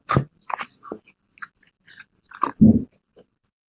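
Scattered small clicks and crackles, with one duller, louder thump about three quarters of the way in.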